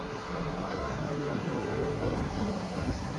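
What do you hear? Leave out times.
Tatra T3 tram rolling in and braking to a stop: wheels rumbling on the rails under a whine that falls in pitch as it slows.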